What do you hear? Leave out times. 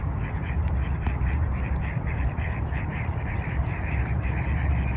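Mallard ducks quacking.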